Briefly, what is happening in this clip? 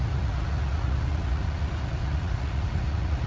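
Vehicle engine and road noise heard from inside the cab while driving slowly.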